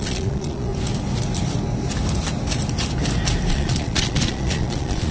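A paper towel dabbing and rubbing pork belly skin dry inside an aluminium foil tray, making a run of irregular soft crinkles and rustles.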